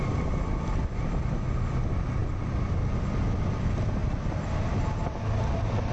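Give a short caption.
Motorcycle riding on a wet road: the engine note rising and falling with speed over a steady heavy low rumble, with the hiss of tyres on wet tarmac.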